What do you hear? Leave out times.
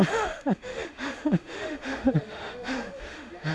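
A mountain biker panting hard, with a voiced groan on nearly every breath, most of them falling in pitch: the sound of exhaustion after a hard trail climb.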